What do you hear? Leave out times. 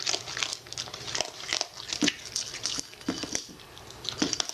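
A raccoon moving about a hard kitchen floor and handling food in a bowl: irregular small clicks, taps and rustles of its claws and paws on the floor and bowl, over a steady low hum.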